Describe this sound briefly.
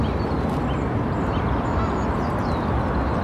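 Lakeside ambience: a steady low background rumble with scattered short calls from ducks and other waterbirds.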